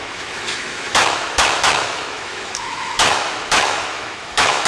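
Glock pistol fired seven times in an uneven string, several shots coming as quick pairs, each with a short echo trailing off.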